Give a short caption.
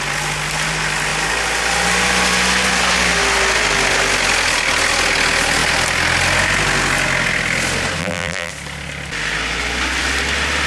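Jeep Wrangler YJ engine driving off-road through mud and grass, its pitch rising and falling again and again as the throttle is worked.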